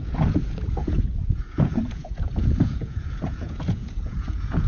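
Wind buffeting the microphone, with water slapping and knocking against the side of an inflatable boat.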